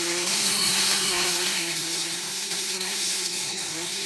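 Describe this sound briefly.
Cook's 3238 band sawmill running faintly as its saw head travels along the log.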